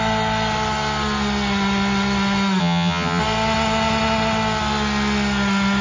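Two-stroke gas chainsaw running at full throttle as it cuts through a tree. Its pitch holds steady, sagging briefly about three seconds in and then coming back up.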